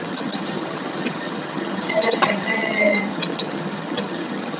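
Computer mouse clicking: about seven short, sharp clicks, most of them in quick pairs, over a low steady room hiss.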